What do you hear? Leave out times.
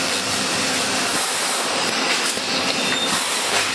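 Automatic steel wire mesh welding machine running.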